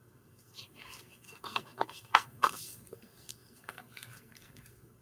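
Pages of a large hardcover picture book being turned and the book handled: a short run of sharp paper rustles and taps, loudest between about one and a half and two and a half seconds in.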